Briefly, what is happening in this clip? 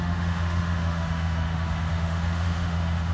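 Yanmar rice combine harvesters' diesel engines running steadily under harvesting load, a continuous low drone with a steady hum.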